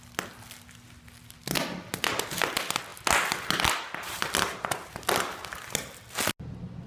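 Plastic bubble wrap being handled, crinkling and then popping in a rapid, irregular run of sharp snaps that stop abruptly near the end.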